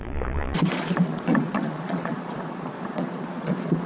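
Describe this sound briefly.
Water lapping against a fishing kayak's hull, with small irregular clicks and knocks from rod, reel and kayak gear while a hooked bass is fought on the line.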